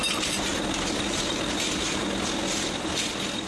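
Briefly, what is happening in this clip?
Automatic matchstick-making machine running.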